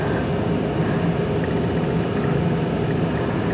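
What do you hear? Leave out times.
Steady low hum and hiss of room background noise.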